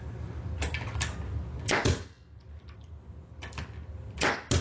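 Pneumatic finish nailer firing finishing nails into a beadboard wainscoting panel: one sharp crack about two seconds in and two quick ones near the end, with a few light clicks before the first.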